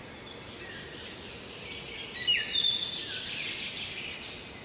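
Wild birds calling: a few short, high chirps and whistles, louder from about halfway through, over a faint steady hiss.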